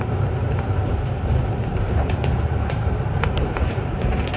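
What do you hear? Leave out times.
Metre-gauge electric train of the Wynental- und Suhrentalbahn rolling into a station, heard from the driver's cab: a steady low rumble with scattered sharp clicks.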